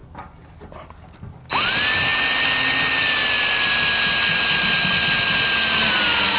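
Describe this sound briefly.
Cordless drill driving a self-drilling decking screw through a metal mailbox's base into a wooden post. A short burst of the motor, a pause.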